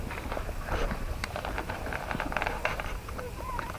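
Irregular light clicks and rustles of fishing tackle being handled, rod and reel, by someone standing in wet, grassy swamp.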